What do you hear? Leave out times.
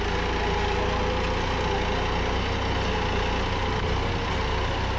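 Massey Ferguson 9500 tractor's diesel engine running steadily under load as it pulls a three-bottom mouldboard plough through the soil at full depth.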